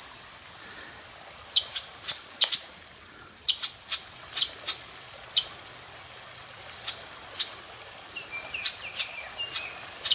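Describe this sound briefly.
Birds calling in woodland.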